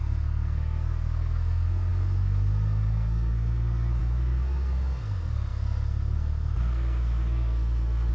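A 4x4's engine running steadily at low revs. Its note dips and glides about five seconds in, then settles into a steady lower drone.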